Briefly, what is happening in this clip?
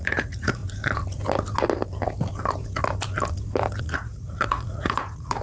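Sticks of school chalk being bitten and chewed: a steady run of irregular, sharp crunches and crackles as the chalk breaks and grinds between the teeth.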